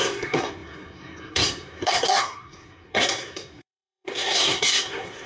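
Clatter of an aluminium cooking pot and its lid: a spoon knocking against the pot and the lid being handled and set on, several separate clanks, the loudest about two seconds in with a short metallic ring.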